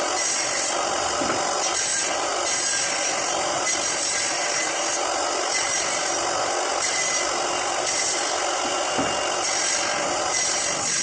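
Wood rasping and scraping in repeated strokes, roughly one or two a second, as a wooden cricket-bat blank is worked across a plywood worktable.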